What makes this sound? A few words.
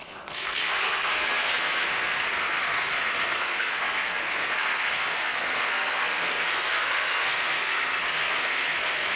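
audience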